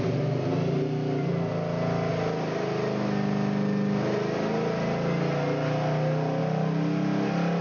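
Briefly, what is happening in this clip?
Fuel-injected 427 cubic inch small-block Chevy stroker V8 on an engine dyno pulling a wide-open-throttle sweep: the revs climb steadily from near idle to about 6,200 rpm, making about 570 horsepower.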